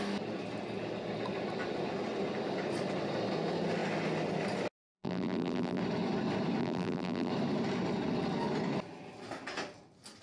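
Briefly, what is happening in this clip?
Hand-cranked cast-iron forge blower being turned steadily: a whirring rumble of its gears and fan, with air blasting into the coal fire.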